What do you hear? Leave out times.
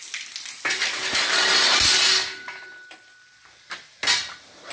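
Homemade steam-powered water pump cycling.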